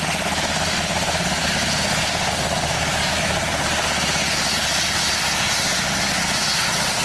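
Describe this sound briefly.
Sikorsky UH-60 Black Hawk's twin T700 turboshaft engines and main rotor running on the ground, loud and steady.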